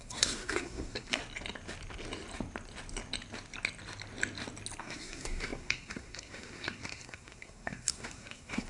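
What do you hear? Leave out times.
Close-miked eating of dahi golgappe.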